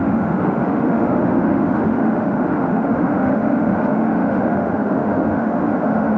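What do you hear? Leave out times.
SR.N4 hovercraft's gas turbines and four propellers running as the craft approaches over the water.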